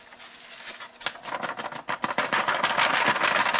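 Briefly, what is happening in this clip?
Metal screen-door mesh being shaken to sift powdered match heads through it.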